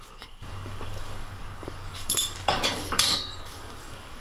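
Metal clanks and clinks, several knocks in quick succession with a brief ringing, as a car seat's steel rails and brackets are set onto a tubular steel frame, over a steady low hum in the shop.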